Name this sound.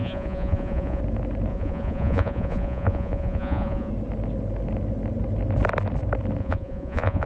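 car interior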